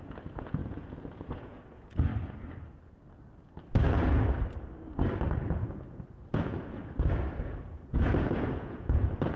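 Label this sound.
fireworks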